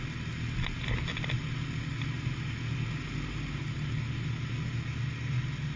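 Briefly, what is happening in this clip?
Sport motorcycle engines idling steadily.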